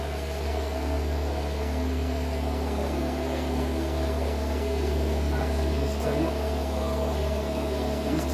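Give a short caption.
A steady low mechanical hum with several held tones above it, like a car engine idling in an enclosed garage, with faint voices in the background.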